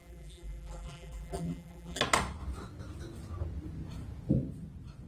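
Hands handling and rolling pastry dough on a granite worktop, faint, with a sharp knock about two seconds in and a duller thump about two seconds later.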